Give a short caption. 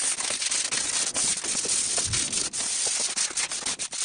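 220-grit sandpaper rubbed by hand in quick back-and-forth strokes over the painted metal rack and plastic fender of an ATV, scuffing the paint so the bedliner coating will adhere.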